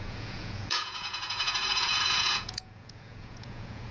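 A coin dropped into a plastic coin tray, landing with a sharp click about a second in and then spinning and rattling in the dish for nearly two seconds, growing louder, before it stops suddenly with a final click.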